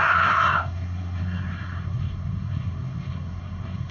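A single short huff of breath onto a marker-inked rubber stamp to remoisten the ink before stamping, near the start, over a steady low electrical hum.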